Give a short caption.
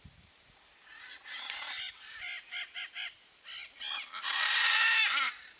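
Blue-and-yellow macaws giving loud, harsh, raspy squawks in repeated bouts with short pauses between them.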